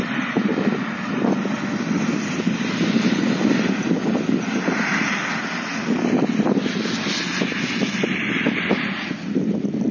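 Dacia rally car's engine running hard as the car drives along a dirt track, loudest as it passes close by near the middle.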